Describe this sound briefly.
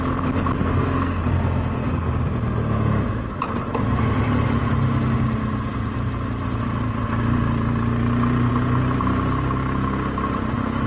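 BMW R1200GS flat-twin engine running under way, its pitch rising and falling repeatedly with the throttle, over a steady rushing noise.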